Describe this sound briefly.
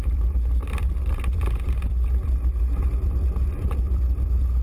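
Steady, loud low rumble of wind buffeting a bike-mounted action camera's microphone as a mountain bike rolls along a dirt trail, with a few brief knocks of the bike rattling over the ground.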